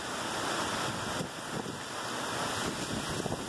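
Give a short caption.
Strong thunderstorm wind rushing steadily through trees, with gusts buffeting the microphone.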